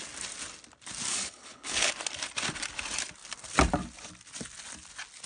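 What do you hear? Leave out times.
Cardboard box flaps, brown paper packing and plastic wrapping rustled and crinkled by hand as an item is dug out of a shipping box.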